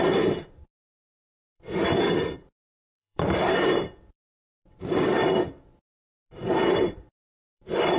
Plate Sliding on Counter
A selection of a ceramic plate being slid on a hard counter surface.